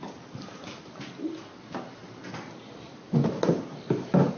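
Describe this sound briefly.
A plastic spoon clicking and scraping against a plastic bowl.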